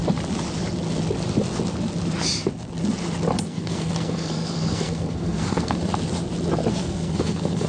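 Motorboat under way: its engine running with a steady hum, over wind and water noise.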